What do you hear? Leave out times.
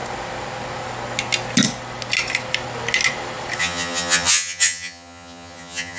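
Scattered sharp metallic clicks and taps from a KLOM manual lock pick gun being reassembled: the pick fitted into its clamp and the clamp screw tightened with a screwdriver.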